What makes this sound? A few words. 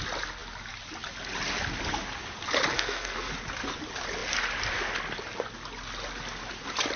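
sea water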